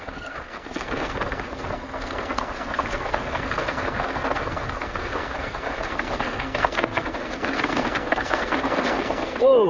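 Mountain bike rolling fast downhill over a loose, rocky dirt trail: a steady rush of wind on the action-camera microphone with tyre crunch and small knocks and rattles from the bike over rocks. Near the end a short vocal exclamation from the rider, his pitch dropping and rising, at a loose patch.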